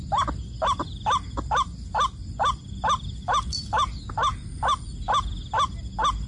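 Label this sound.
waterhen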